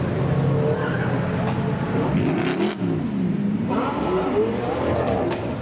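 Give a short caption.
Several supercar engines revving and accelerating one after another in a concrete tunnel, with pitch sweeping up and down as they pass.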